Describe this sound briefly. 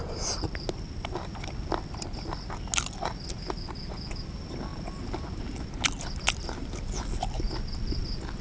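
Close-miked eating: a person chewing and biting mouthfuls of Isan raw beef with fresh chillies and herbs, with many sharp crunches and wet clicks. Insects trill steadily behind it, breaking off now and then.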